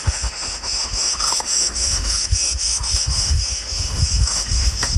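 A steady, high-pitched chorus of insects chirring, pulsing several times a second, with low rumbling underneath.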